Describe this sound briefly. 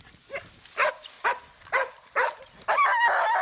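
Hunting hounds giving voice.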